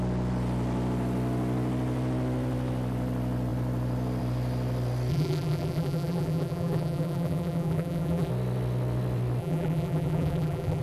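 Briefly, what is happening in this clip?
Ford Focus RS turbocharged 2.5-litre five-cylinder idling steadily and loud through an aftermarket exhaust: a 3-inch stainless downpipe and piping, a Borla XR1 muffler and a stainless Y-pipe into the original tips.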